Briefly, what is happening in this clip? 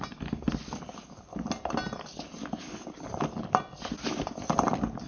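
Chocolate-coated snowball cookies tumbling in powdered sugar in a stainless steel bowl, tossed by a gloved hand: irregular soft knocks and taps of the cookies against each other and the bowl.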